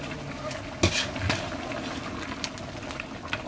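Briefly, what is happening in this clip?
A large pot of mutton curry boiling over a wood fire, with steady bubbling.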